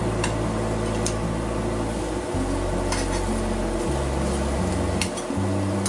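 Marinated beef short ribs (LA galbi) sizzling in a stainless steel frying pan. Metal tongs give a few sharp clicks against the pan as the pieces are turned.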